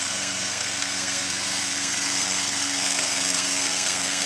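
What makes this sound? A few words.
lawnmower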